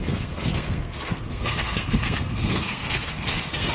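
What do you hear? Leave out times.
Metal wire roll cage trolley rattling and clattering without a break as it is pushed over tarmac. It is loud and very noisy.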